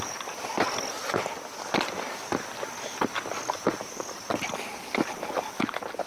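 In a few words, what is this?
footsteps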